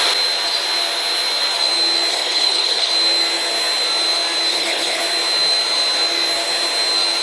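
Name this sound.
CNC router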